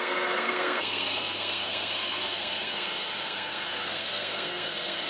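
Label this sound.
track saw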